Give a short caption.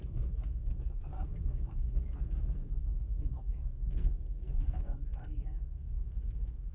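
Inside the cabin of a car driving over a rough, wet dirt road: a steady low rumble of engine and tyres, broken by frequent short knocks and rattles as the car jolts over the ruts.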